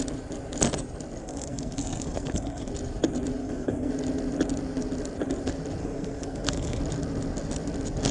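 Bicycle rolling along a dirt and gravel road: steady tyre noise with a low hum, and scattered clicks and rattles from the bike and handlebar mount over the bumps, with a sharper knock about a second in.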